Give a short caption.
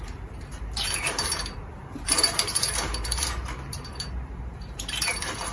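Hanging beaded swing in a wire birdcage rattling and clinking against the metal bars in several bursts, as a rosy-faced lovebird attacks it in a temper.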